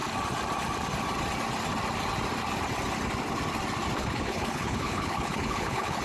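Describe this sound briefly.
Motorcycle engine running steadily while riding, heard from the rider's seat under a steady rush of wind and road noise.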